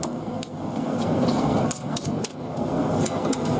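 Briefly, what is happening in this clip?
Two metal spatulas chopping and scraping a tomato and cream mixture on a steel cold plate: a fast, continuous run of metallic taps and scrapes over a steady background hum.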